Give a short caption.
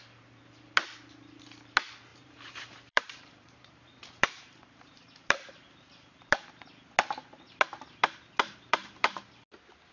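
Machete blade chopping into a green bamboo pole.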